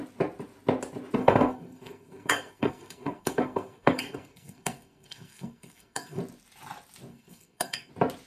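Metal fork stirring and mashing tuna and soft spread in a glass bowl, clinking and scraping against the glass in irregular strokes. The strokes stop shortly before the end.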